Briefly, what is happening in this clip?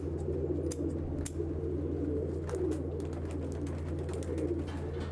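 Many Andhra (Madrasi) pigeons cooing together in the loft, a dense continuous chorus, with scattered light taps and a steady low hum underneath.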